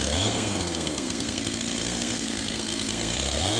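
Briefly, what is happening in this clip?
Stihl chainsaw cutting into a tree trunk at full throttle, its revs wavering under load.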